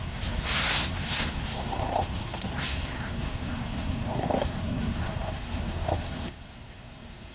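Four short, clipped calls from a small wild animal, spread over a few seconds, after two loud brief rustling bursts about half a second in. A steady low hum runs underneath, and the sound drops away abruptly near the end.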